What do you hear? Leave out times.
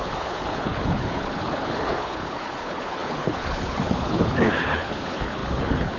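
Rushing river water in shallow rapids.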